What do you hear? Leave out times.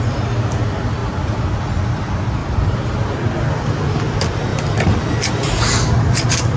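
A steady low rumble.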